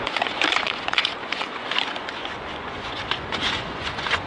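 Dry kindling twigs crackling and snapping at a small campfire that is just being lit, in irregular sharp clicks, thick during the first second and a half and sparser after.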